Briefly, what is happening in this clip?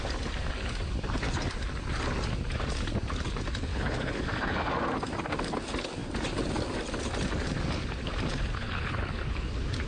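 Wind buffeting an action-camera microphone while a Specialized Status mountain bike descends a rough downhill track at speed, with constant rattling and clatter from the tyres and bike over the rocky ground.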